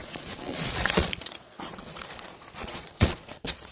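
Cardboard box flaps being handled and brown kraft packing paper rustling and crinkling, with three dull thumps, the loudest a little past two and a half seconds in.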